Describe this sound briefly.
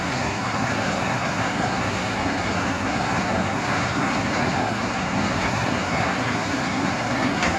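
JCB 3DX backhoe loader's diesel engine running steadily under load while the backhoe arm digs and dumps topsoil.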